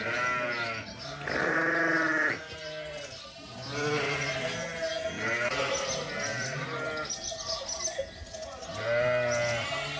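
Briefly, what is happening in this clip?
A flock of sheep bleating.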